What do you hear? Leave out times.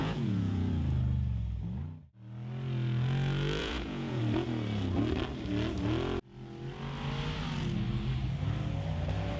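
Formula Offroad hill-climb buggy's engine revving hard, its pitch rising and falling again and again as the throttle is worked.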